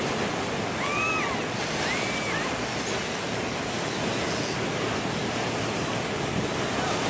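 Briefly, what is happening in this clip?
Surf breaking steadily on rocks, with a juvenile gull's short, high, thin begging cries.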